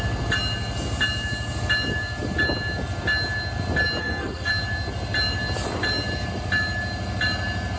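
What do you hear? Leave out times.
Union Pacific SD70ACe diesel-electric locomotive's EMD 710 V16 two-stroke engine running hard as the locomotive revs up to pull a train away, with a deep, steady rumble.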